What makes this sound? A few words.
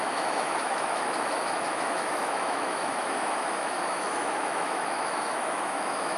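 traffic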